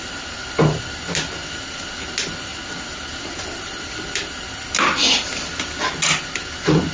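Light scattered clicks of a screwdriver turning the terminal screw on a small generator starter battery, with a few louder scrapes and clinks in the second half as the positive cable and its screw come off the terminal.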